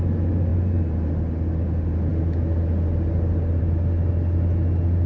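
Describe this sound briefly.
Car engine and tyre noise heard from inside the cabin while driving at highway speed, a steady low drone.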